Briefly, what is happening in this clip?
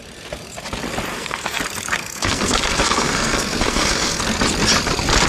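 Full-suspension mountain bike (2021 Giant Reign Advanced Pro 29) riding fast down rocky slickrock, heard from a camera on the rider. Wind rushes over the microphone while the tyres rumble over rock and the bike rattles and clacks over bumps.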